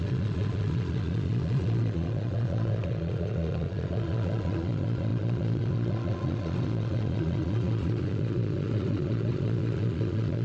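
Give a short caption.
Turbocharged car engine idling steadily, heard close up, after a loud bang on the road that the owner suspects was a boost leak.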